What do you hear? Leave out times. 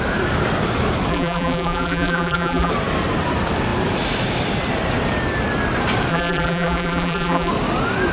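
A siren wailing.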